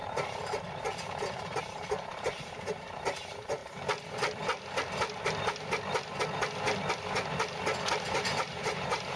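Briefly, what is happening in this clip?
Fowler steam ploughing engine working, its exhaust beating in a steady rhythm as it winds in the steel plough cable on its drum.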